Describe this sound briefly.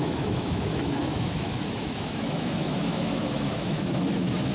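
Small waterfall splashing onto the rocks below: a steady rush of falling water.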